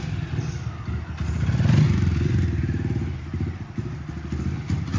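Motorcycle engine running under throttle during a wheelie, its sound rising and falling, loudest about one and a half seconds in.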